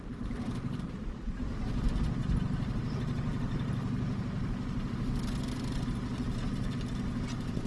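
Small outboard boat motor running steadily at low speed, a constant low hum pushing the boat along.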